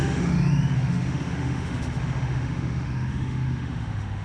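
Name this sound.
engine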